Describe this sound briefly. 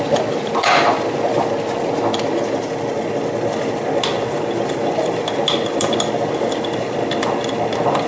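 Scattered clicks, clinks and knocks of a 1.6 HDi EGR valve being handled: the black plastic actuator being worked loose from the metal valve body and its small screws set down on the bench.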